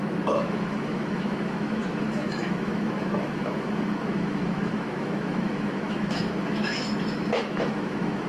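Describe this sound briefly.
A person drinking from a glass of iced soft drink, with a few sharp clinks of ice and glass, the loudest late on, over a steady background hum.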